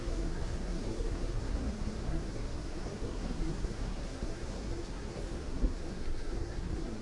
veranda, Daisen-in, Kyoto - quiet garden
gardens sonority, wind, murmur of people, wooden house